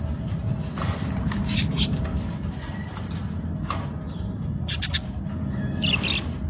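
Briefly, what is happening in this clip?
Caged budgerigars chirping in short, scattered calls.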